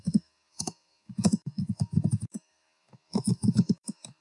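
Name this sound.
keyboard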